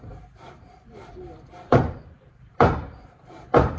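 Chopping on wood: three heavy, sharp strikes about a second apart, from about two seconds in, with lighter knocks between them.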